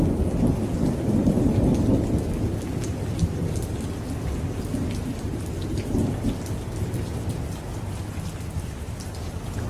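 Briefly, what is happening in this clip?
Heavy rain hissing steadily under long rumbles of thunder.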